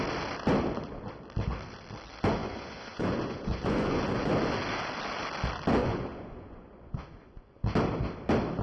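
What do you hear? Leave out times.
Fireworks launching and bursting in the air.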